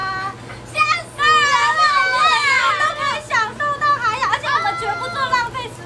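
Several young women talking and exclaiming excitedly in high voices, often over one another, with a steady low hum underneath.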